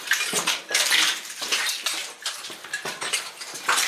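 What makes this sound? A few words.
footsteps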